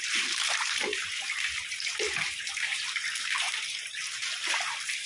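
Steady splashing and trickling of shallow water in a drained concrete fish pond, stirred by the crowded fish and by bare feet wading through it.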